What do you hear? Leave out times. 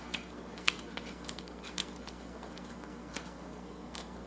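Whittling knife shaving wood.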